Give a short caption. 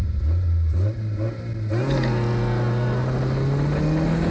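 Honda-engined off-road buggy pulling away and accelerating.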